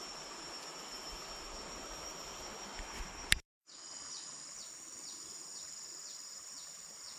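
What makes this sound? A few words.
insects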